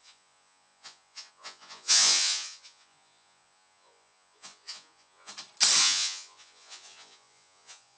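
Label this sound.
electric screwdriver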